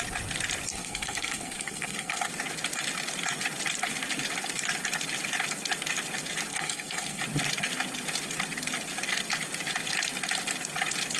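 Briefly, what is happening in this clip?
Underwater crackle of many irregular sharp clicks, typical of snapping shrimp, heard through a submerged action camera's housing.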